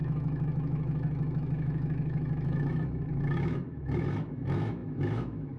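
Jeep XJ's 2.5 litre turbo-diesel engine idling, heard from inside the cab, running without its turbo or an exhaust, straight out of the manifold. A steady low hum, broken by a few short bursts of sound just past halfway.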